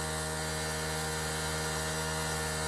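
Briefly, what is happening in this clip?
Honda CD70's single-cylinder four-stroke engine running at steady high revs, its exhaust blowing into a large balloon stretched over the silencer.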